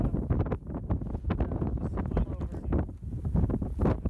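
Wind buffeting the microphone: a loud, gusting low rumble with irregular thumps, and a few words of speech just after the start.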